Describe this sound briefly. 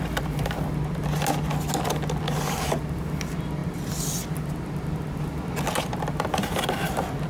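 Clear plastic cake box being handled and opened: scattered plastic crinkles, rustles and clicks as the paper band comes off and the lid is lifted from its base.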